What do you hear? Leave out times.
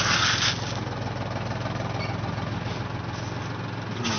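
Steady low engine drone, the running sound of a miniature toy tractor pulling a loaded trolley through mud.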